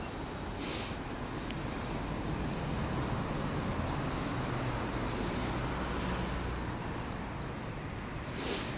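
Wind rushing over the microphone of a camera on a moving bicycle, mixed with the rumble of road traffic. Two brief hisses stand out, about half a second in and near the end.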